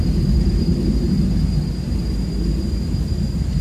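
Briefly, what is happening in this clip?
Insects trilling in one steady, high, unbroken tone, over a low rumble that is the loudest part of the sound.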